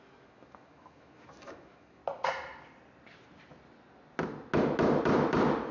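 Hammer blows on a thin plywood pattern sheet: a couple of knocks about two seconds in, then a quick run of about five sharp strikes, roughly four a second, near the end.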